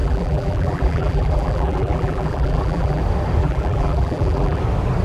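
Rural outdoor ambience: a steady low rumble with a faint, high insect trill that comes and goes.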